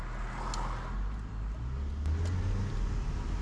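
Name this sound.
car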